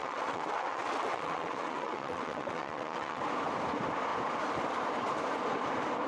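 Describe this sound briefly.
Express passenger train running at speed, heard from inside the moving coach: a loud, steady rumble with the wheels clattering over the rail joints.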